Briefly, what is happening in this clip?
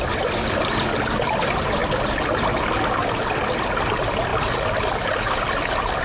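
Shallow river water flowing over stones, heard with the camera under water: a steady rushing, bubbling hiss.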